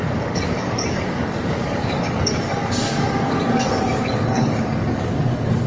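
New Jersey Transit electric commuter train of multilevel coaches running past at speed on the Northeast Corridor: a steady, loud rumble of steel wheels on rail, with faint high-pitched wheel squeal here and there.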